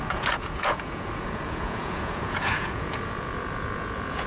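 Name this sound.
gear handling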